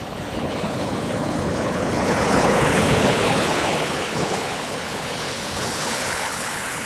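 Sea wave breaking on the beach: the rush of surf swells to a peak about halfway through, then fades into the hiss of foam washing over the shore.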